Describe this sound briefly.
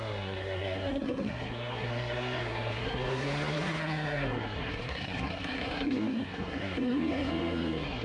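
GasGas EC300 two-stroke enduro motorcycle engine, heard close up from the rider's seat while being ridden, its revs rising and falling over and over as the throttle is opened and closed. The revving grows busier.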